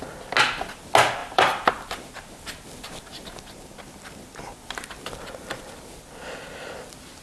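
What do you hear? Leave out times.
Plastic bottom cover of an Asus ROG Strix SCAR II gaming laptop snapping into its clips as hands press it down around the edges.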